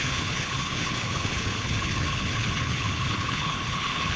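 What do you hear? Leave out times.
Steady rush of wind and road noise from a Chevrolet D-Max 2.5 turbodiesel pickup driving at speed, with a faint steady high whine on top.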